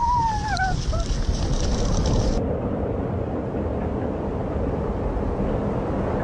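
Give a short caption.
Cross-country skis running fast over packed snow while towed by two dogs, with wind rushing over the microphone, a steady loud noise that builds slightly.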